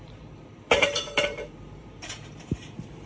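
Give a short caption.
Clinks and clanks of metal as lit charcoal is spread evenly under a tabletop charcoal grill pan: sharp knocks in several small clusters, some with a brief metallic ring.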